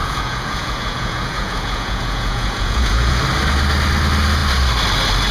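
Small school bus engine growing louder as the bus approaches and pulls up close, its low engine note building from about two and a half seconds in.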